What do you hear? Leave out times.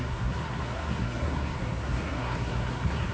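Steady low mechanical drone with a faint steady hum tone, like a motor running, even throughout.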